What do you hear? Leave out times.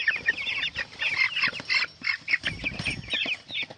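A crowd of three-week-old meat chicks peeping, many short high cheeps overlapping without a break.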